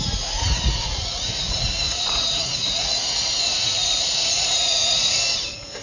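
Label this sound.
RC model motor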